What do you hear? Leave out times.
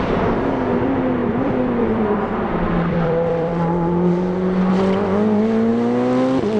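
Ferrari 488 Challenge Evo race car's twin-turbo V8 falling in pitch as the car slows into a corner.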